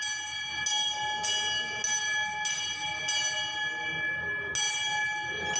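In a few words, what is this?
temple bell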